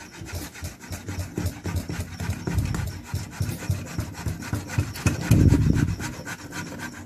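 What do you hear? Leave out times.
Boiled, peeled potatoes being grated on a flat metal hand grater over a steel bowl: a steady run of quick rasping strokes.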